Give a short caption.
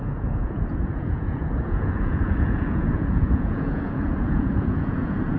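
Road traffic noise.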